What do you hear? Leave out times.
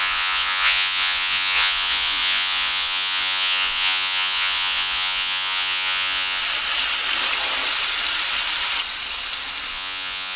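Diced chicken breast sizzling steadily in hot oil in a nonstick skillet, in the first stage of frying while still raw, with a few short scrapes of a spatula stirring the pieces.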